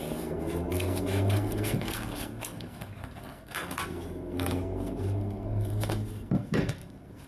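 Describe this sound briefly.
Scissors cutting through corrugated cardboard: a scattered series of sharp snips and crunches.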